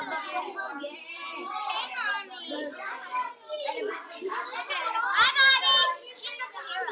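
Young children's voices chattering and talking over one another, with a loud, high-pitched cry about five seconds in.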